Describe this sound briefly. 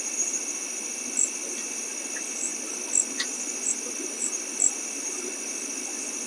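A chorus of night insects.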